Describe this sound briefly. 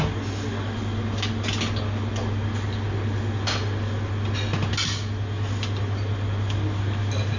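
Hinged lids of stainless-steel buffet chafing dishes being lifted and set back, giving scattered metal clinks and knocks.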